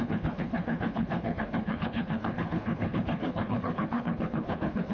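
Steam locomotive pulling a train, its exhaust chuffing in a fast, even rhythm of about six beats a second over a low steady rumble.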